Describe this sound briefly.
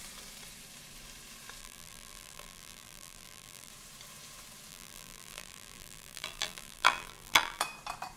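Diced onions and vegetables sizzling in butter in an enamelled cast-iron pot, stirred with a wooden spoon.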